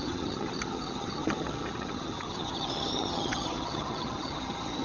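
Insects chirring steadily in a high, even drone with a faint regular pulse, and one sharp click about one and a half seconds in.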